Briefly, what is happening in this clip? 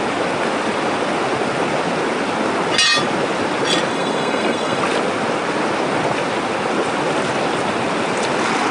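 Fast, shallow river rushing over rocks in rapids: a steady wash of water noise.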